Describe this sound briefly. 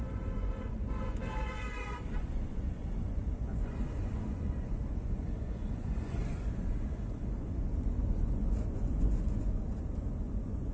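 Steady car engine and road rumble heard inside the cabin while driving in town traffic.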